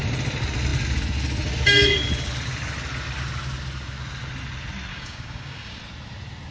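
A steady low outdoor rumble that slowly fades, with a short horn toot about one and a half seconds in.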